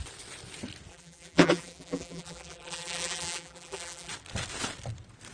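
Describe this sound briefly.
Thin wire being wound around a slab of pork belly by hands in disposable plastic gloves: crinkling of the gloves and small scrapes of the wire.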